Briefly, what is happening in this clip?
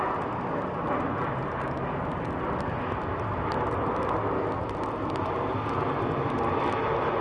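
Airliner jet engines at high power on a wet runway: steady jet noise with a whine of fan tones. The loudest part comes first, a four-engine Airbus A340 rotating for takeoff.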